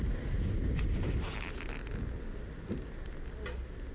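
Outdoor street noise: a steady low rumble with a few faint knocks.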